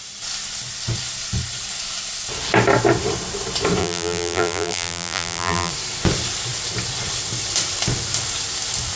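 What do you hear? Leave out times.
Chopped onion, carrot and minced meat frying in a nonstick pan, sizzling steadily as it is stirred with a silicone spatula.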